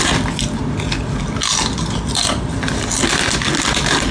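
Doritos tortilla chips being bitten and chewed, with a few sharp crunches spread irregularly through the chewing.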